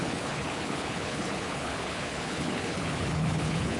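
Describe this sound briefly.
Steady rain hissing on a concrete rooftop, with low rumbles of thunder swelling and fading again and again.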